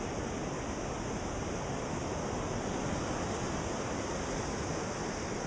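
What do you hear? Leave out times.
Ocean surf: a steady, unbroken wash of waves, swelling gently a few times.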